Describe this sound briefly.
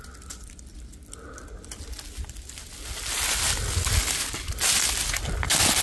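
Footsteps crunching through dry fallen leaves and pine needles.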